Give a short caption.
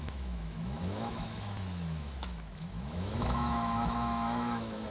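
Volkswagen Tiguan revving through an aftermarket CGW valved exhaust with the resonator removed. It gives about six quick rev blips.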